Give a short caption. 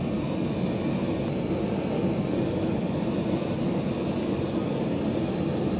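Handheld kitchen gas torch burning with a steady rushing flame as it sears the skin of kinmedai (golden-eye snapper) slices.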